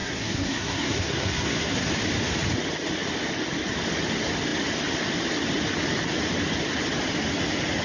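Steady rush of river water running over rocks and a low weir, with a gusty low rumble of wind on the microphone that eases about two and a half seconds in.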